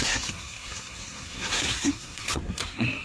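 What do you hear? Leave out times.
Rustling and scattered sharp clicks and knocks of hands working on copper pipework among foam pipe lagging and fibreglass insulation, handling a braided flexi hose.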